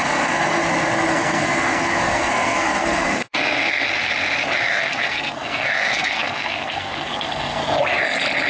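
Countertop electric blender running at full speed, mixing mango pulp, cream and condensed milk in its jar. The sound drops out for an instant about three and a half seconds in, then carries on.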